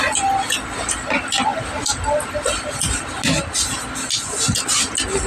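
Close-up chewing and lip-smacking by someone eating: irregular wet mouth clicks, a couple a second.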